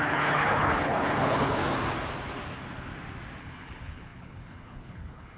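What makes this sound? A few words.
engine noise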